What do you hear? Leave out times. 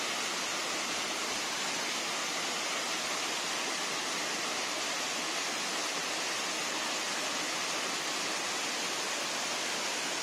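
Bertha Falls, a mountain waterfall tumbling over layered rock ledges, rushing in a steady, unbroken roar of falling water.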